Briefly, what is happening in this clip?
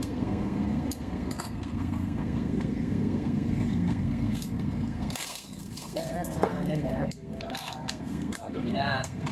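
A motorcycle engine running steadily.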